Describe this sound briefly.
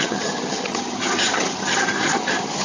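Felt-tip pen writing on sketchbook paper: a run of short, irregular squeaky scratches as the letters are formed, with a few light taps of the tip on the page.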